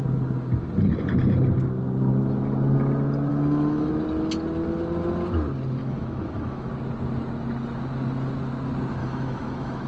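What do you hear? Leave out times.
Stage 2-tuned 2019 VW Golf R's 2.0-litre turbocharged four-cylinder engine running at speed on track. The revs climb, drop back at shifts and lifts, and climb again.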